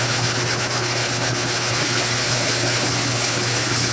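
Wet 1500-grit sandpaper rubbed lightly by hand over a car's painted clear coat to sand out a scratch: a steady, even scratchy hiss. A constant low hum runs underneath.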